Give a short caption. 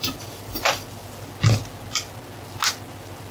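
About five short, sharp clicks and taps at uneven intervals.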